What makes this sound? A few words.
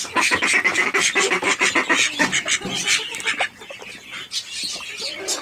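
chicken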